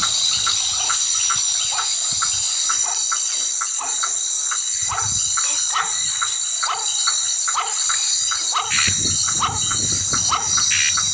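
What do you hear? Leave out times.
Night chorus of frogs and insects.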